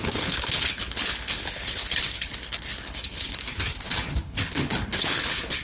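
Rustling and small clicks of a power cable and a tape measure being handled, with a louder rustle about five seconds in.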